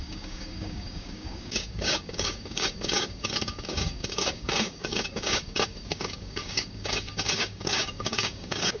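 Rhythmic scraping strokes, about three to four a second, starting about one and a half seconds in, over a steady low hum.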